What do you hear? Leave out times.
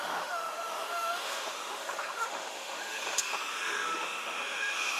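Claas Jaguar 870 forage harvester and tractors working a silage field.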